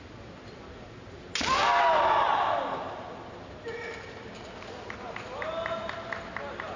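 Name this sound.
kendo strike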